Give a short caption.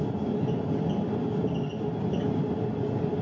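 Siemens Cityval rubber-tyred driverless metro train of Rennes line B running at speed on its track, heard from inside the car: a steady rumble of the running gear with a steady hum and light high squeaks now and then.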